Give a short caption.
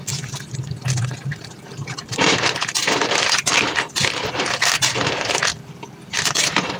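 Seafood in thick Padang sauce boiling in a pan, bubbling and popping irregularly.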